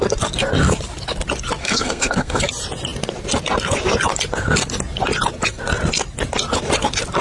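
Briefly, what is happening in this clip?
Close-up mouth sounds of a person sucking and biting marrow out of a cooked bone: irregular wet smacks, sucks and small clicks.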